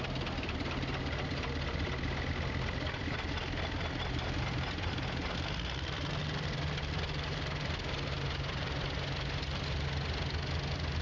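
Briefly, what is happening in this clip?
Several old farm tractors' engines running at low revs as the tractors drive slowly past one after another, a steady overlapping engine sound with a knocking edge.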